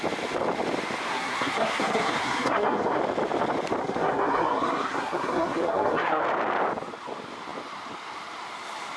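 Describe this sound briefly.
Fire engines' diesel engines running as a MAN TG fire engine moves off and drives along the street, mixed with passing road traffic.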